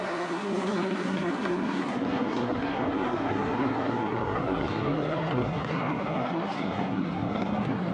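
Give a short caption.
Loud, continuous jet noise from a Lockheed Martin F-35A's single Pratt & Whitney F135 afterburning turbofan as the fighter maneuvers overhead.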